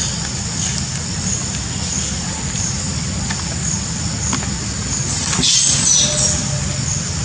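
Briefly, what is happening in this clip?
Insects buzzing steadily in a high, thin tone.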